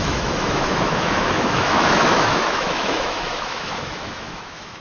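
Small waves washing up on a sandy beach: a steady hiss of surf that swells slightly, then fades out near the end.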